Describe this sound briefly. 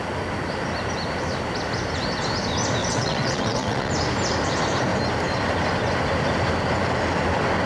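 EMD GP39RN diesel locomotive approaching at the head of a freight train. Its engine and wheels make a steady rumble that slowly grows louder as it nears.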